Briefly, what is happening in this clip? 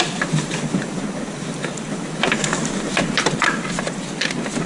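Hand tools on metal car parts.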